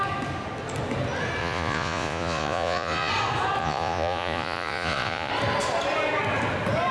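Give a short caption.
A basketball bouncing on a gym's hardwood floor during play, amid indistinct voices of players and spectators that echo in the large gym.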